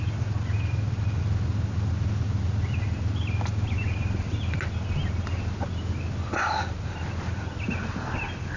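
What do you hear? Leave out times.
Small birds chirping again and again over a steady low hum.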